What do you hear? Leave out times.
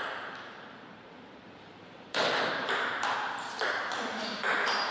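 Table tennis rallies: the ball clicking sharply off paddles and table in quick alternation.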